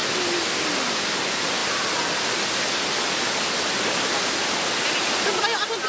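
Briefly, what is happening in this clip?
Steady rush of falling and flowing water from the canyon's small waterfalls and river, with faint voices underneath.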